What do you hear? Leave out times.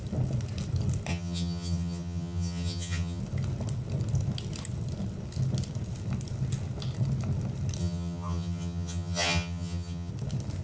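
Wood fire burning in a fireplace.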